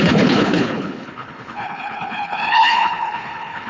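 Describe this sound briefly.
Saddle-tank steam locomotive 813 and its coaches passing close, wheels clicking over the rail joints.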